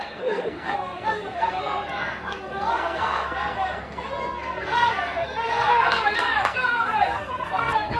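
Crowd of spectators talking and calling out around a boxing ring, many voices overlapping.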